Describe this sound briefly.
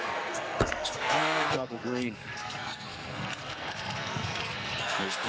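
Game sound from a college basketball arena: a basketball bouncing on the hardwood court over a steady crowd murmur, with voices.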